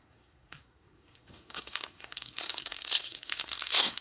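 Foil wrapper of a 2011 Rookies and Stars football card pack being torn open and crinkled by hand. The crackling starts about one and a half seconds in and is loudest near the end.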